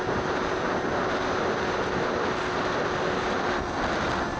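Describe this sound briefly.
Seawind model seaplane's motor and propeller, heard from a camera on the plane.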